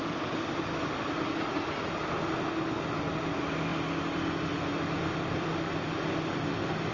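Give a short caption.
Diesel engines of a Caterpillar 6015B mining excavator and a haul truck running steadily at an even pitch while the excavator digs and loads.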